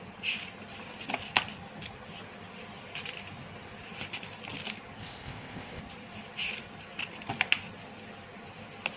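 Pages of a paper drawing book being turned by hand: irregular short paper rustles and sharp clicks, with a cluster of crisper clicks a little past the middle and again near the end.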